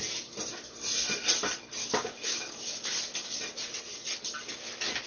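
Washed rice being poured into a stainless steel pot: faint, scattered small taps and clicks.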